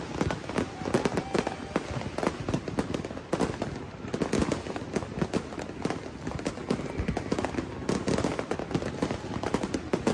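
Many fireworks and firecrackers going off at once: a nonstop barrage of overlapping bangs and crackles with no pause.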